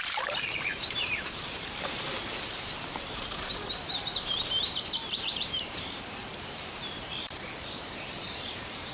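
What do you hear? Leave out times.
Small songbirds chirping over the steady rush of a stream.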